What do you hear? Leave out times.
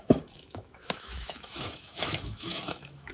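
Shovel scraping and digging through ash, charcoal and earth in a fire pit.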